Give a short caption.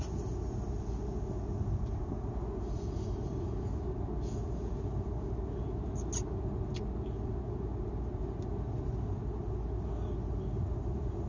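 Car driving at steady speed on a country road, heard from inside the cabin: a constant low rumble of tyres and engine.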